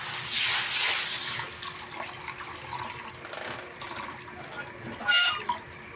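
Water being poured into the cooking pan, a pour lasting about a second and a half near the start. About five seconds in there is one short, sharp clink.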